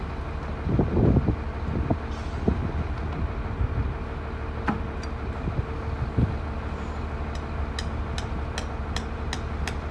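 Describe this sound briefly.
An engine running steadily throughout, with a few dull knocks.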